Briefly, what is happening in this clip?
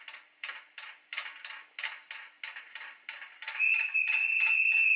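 HO-scale Renault VH railcar model's DCC sound decoder playing through its small onboard speaker.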